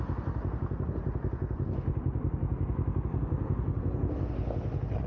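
Kawasaki Ninja 250R's parallel-twin engine idling with a steady, rapid pulse.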